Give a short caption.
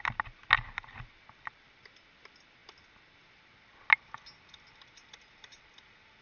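Irregular sharp clicks and knocks, as of hard objects striking and scraping rock up close.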